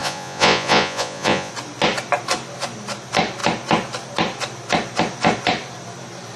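Kitchen knife chopping vegetables on a plastic cutting board, quick sharp strokes at about four a second, stopping about five and a half seconds in.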